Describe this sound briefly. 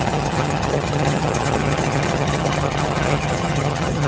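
Scattered clicks and knocks.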